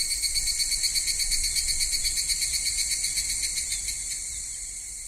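Crickets chirping in a steady, high-pitched trill of rapid even pulses, fading out slowly toward the end.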